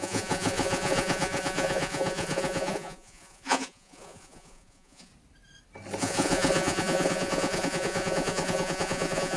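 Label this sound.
sewing machine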